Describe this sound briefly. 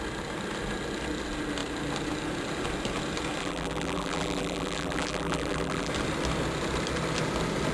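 HO-scale model train running along the track: a steady mechanical rumble and hum with many irregular light clicks, like wheels ticking over rail joints.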